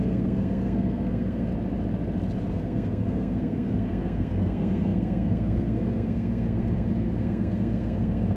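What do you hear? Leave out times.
Car interior noise while driving: a steady low hum of engine and tyres on the road, heard from inside the cabin.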